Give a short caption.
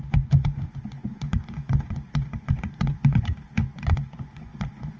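Raindrops striking the dome port on a GoPro Hero7 that points up into the rain: a dense, irregular patter of small taps and dull thuds.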